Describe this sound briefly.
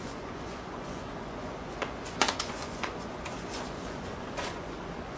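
Scattered light clicks and taps over a steady hiss.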